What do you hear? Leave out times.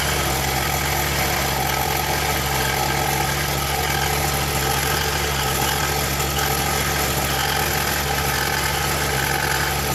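Woodstar SD 16 scroll saw running steadily, its blade cutting through a wooden blank.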